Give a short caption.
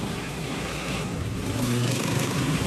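A small engine running steadily.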